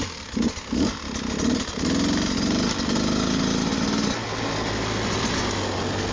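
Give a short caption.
Beta 250 RR two-stroke enduro motorcycle engine revving up and down under changing throttle.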